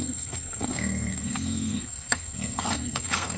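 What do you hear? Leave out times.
A hoe chopping into dry soil a few times at irregular intervals, digging a hole to bury a dead snake, over a steady low rumble.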